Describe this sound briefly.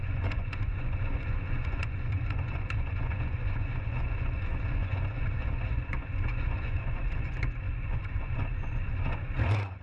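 Yamaha motorcycle engine of a Legends race car running steadily at low speed, heard on board.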